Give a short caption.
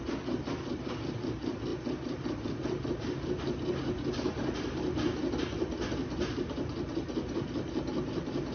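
Workshop machinery running with a steady, dense rattling rumble.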